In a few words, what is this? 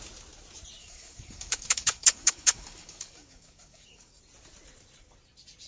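pigeon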